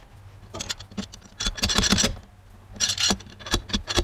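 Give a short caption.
Cordless drill boring into a cedar cant to free an embedded nail that will not come out. It runs in short spells.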